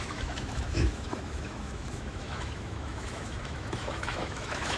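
A shallow stream running over stones, with a dog's paws splashing as it wades through the water; a few louder splashes stand out, one about half a second in and another near the end.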